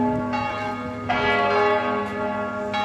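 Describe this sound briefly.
Church bells ringing from a belfry, struck one after another in a steady sequence, each bell ringing on under the next.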